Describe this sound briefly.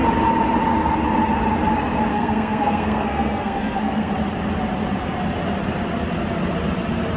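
Sapporo Municipal Subway 8000-series rubber-tyred train running through the tunnel, heard from inside the car: a steady rumble of running noise under the inverter and traction-motor whine, which slowly falls in pitch as the train slows.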